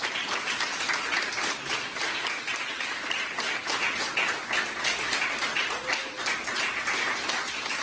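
Audience applauding, many hands clapping in a steady patter that fades away just after the end.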